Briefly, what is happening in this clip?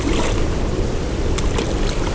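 Steady wind rumble on the microphone, with short splashes from a hooked brown trout thrashing at the surface and a few sharp knocks.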